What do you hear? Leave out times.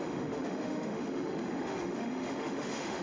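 ScotRail electric multiple unit moving past close by along the platform, a loud steady rumble of wheels and running gear.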